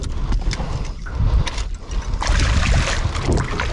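Water sloshing and splashing against a small fishing boat, with scattered knocks and a low rumble; the splashing grows louder about two and a half seconds in.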